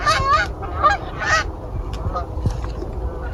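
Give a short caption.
Canada geese honking.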